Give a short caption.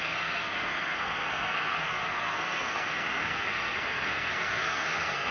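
Boeing 737-700 BBJ's CFM56-7 turbofan engines running at low power as the jet taxis and turns onto the runway.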